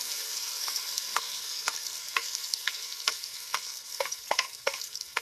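Spiced lentil-and-egg batter hitting hot oil in a kadai and frying with a steady sizzle. Sharp pops crackle through it, coming more often from about one and a half seconds in.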